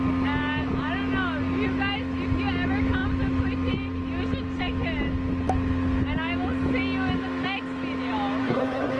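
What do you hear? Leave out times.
Boat engine running at a steady, unchanging pitch while the boat is under way.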